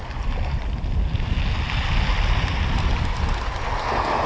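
Wind buffeting the camera microphone in a steady low rumble, over the hiss of small waves washing on a shingle beach, which swells near the end.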